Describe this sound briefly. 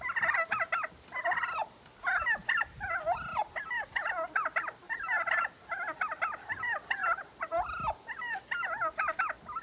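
Bronze turkey hen calling almost without pause in fast runs of short, agitated notes: an upset hen scolding a white tom.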